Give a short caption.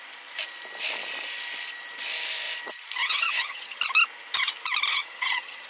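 Electric home sewing machine stitching a seam through marine-grade vinyl in short runs.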